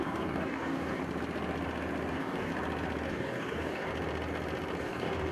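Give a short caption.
Rice-husk bran grinding mill running steadily under load, grinding husks into fine bran, with a constant mechanical drone and low hum.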